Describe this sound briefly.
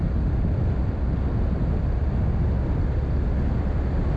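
A car driving on the road.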